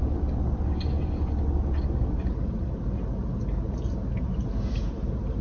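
Steady low rumble inside a parked car's cabin, with faint soft clicks of chewing and handling food now and then.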